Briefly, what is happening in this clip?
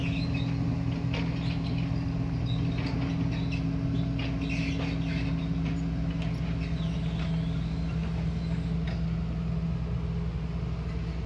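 Kobelco SK140HD excavator's diesel engine running steadily as it works.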